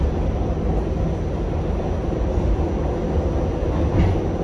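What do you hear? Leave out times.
R46 subway car running along the track with a steady rumble of wheels on rail.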